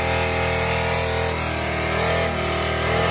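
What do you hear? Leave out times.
1970s Ford pickup's engine revved hard and held high through a burnout, its pitch wavering up and down as the rear tyres spin and smoke.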